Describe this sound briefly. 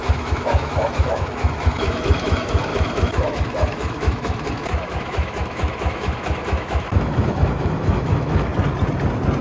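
The single-cylinder 24 hp diesel engine of a công nông three-wheeled farm truck running with a steady, rapid chugging.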